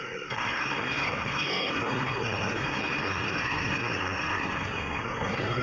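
Forklift engine running steadily while it holds a load, with a brief high tone about one and a half seconds in.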